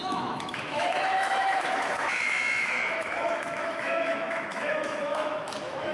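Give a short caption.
Indoor basketball game: the ball bouncing on the hardwood court amid indistinct shouts and calls from players and spectators, echoing in the gym.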